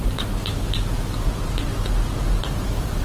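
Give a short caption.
Small wet smacking clicks of a kitten licking and mouthing at a person's lips and nose, about eight sharp little clicks at irregular intervals.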